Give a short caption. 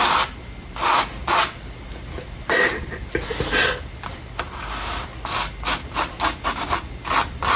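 Scissor blades dabbing and scraping black paint onto a stretched canvas: a run of short, irregular scratchy strokes.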